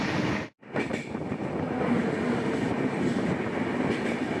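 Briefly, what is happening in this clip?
The 12335 Bhagalpur–Lokmanya Tilak Terminus Express running on the rails.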